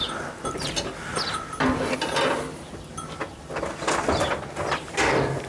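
Footsteps on a packed-earth rooftop walkway: a few separate steps, the loudest one a little after four and a half seconds in, with faint short bird chirps.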